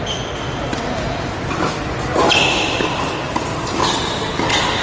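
Tennis rackets striking the ball in a doubles point: a serve and then several quick hits, the loudest about two and a half seconds in. Each hit is a sharp knock with a brief high ring, echoing in a large covered hall.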